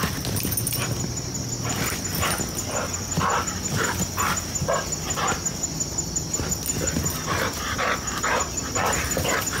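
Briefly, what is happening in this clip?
Two dogs playing together on grass.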